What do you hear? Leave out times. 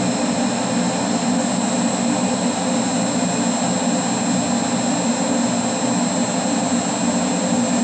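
Variable-speed air flow bench blower running steadily, drawing about 152 CFM through a stock Kawasaki Z1000 paper air filter at a set pressure of 1.5 inches of water. It makes a constant rush of air with a high, steady whine over it.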